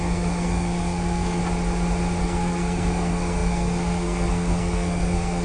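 Steady electrical or machinery hum, a constant low drone with fainter higher tones and a hiss over it. A couple of faint small clicks near the end come from a screwdriver and wires at a drive's terminal block.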